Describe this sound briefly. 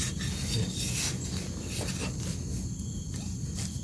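A hand digging in loose soil, with soft scraping and crumbling of dirt as termite mushrooms are worked free and pulled up, over a steady low rumble.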